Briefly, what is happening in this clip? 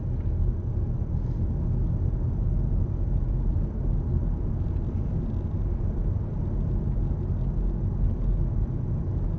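Steady road noise inside a moving car's cabin: a low rumble of tyres and engine while driving straight ahead at an even speed.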